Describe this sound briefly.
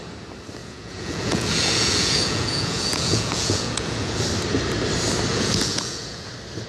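NJ Transit MultiLevel bilevel passenger coaches rolling slowly past close by.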